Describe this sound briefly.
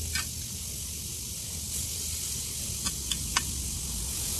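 Marinated chicken gizzards sizzling on a charcoal grill over low heat.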